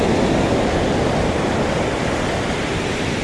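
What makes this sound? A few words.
ocean surf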